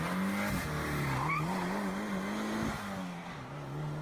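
Turbocharged Lada Niva engine, running on LPG, revving hard under acceleration, its pitch climbing and dropping in steps. A short squeal comes about one and a half seconds in.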